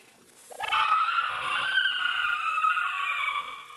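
A woman's high-pitched, witch-like screech, held for about three seconds and wavering slightly in pitch, starting about a second in and fading near the end.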